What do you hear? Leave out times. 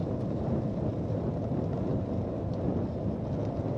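Wind buffeting a bike-mounted camera's microphone while the cyclocross bike rolls at about 20 mph on a wet road: a steady, loud low rumble with a few faint ticks.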